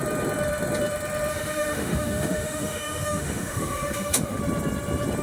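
A motor running with a steady whine at one unchanging pitch, over a rough low rumble. A single sharp click comes a little past four seconds in.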